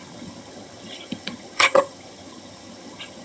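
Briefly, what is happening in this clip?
Rotary adjustment knob of a Gophert CPS-3205E bench power supply clicking through its detents as the current limit is turned down. The clicks come in four short clusters of two to four sharp clicks each.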